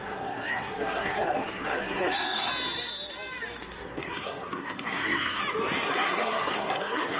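Spectators shouting and calling out over one another at a youth football game, many voices at once. A steady, high whistle sounds for about a second, about two and a half seconds in, as a tackle ends the play, and the voices grow busier near the end.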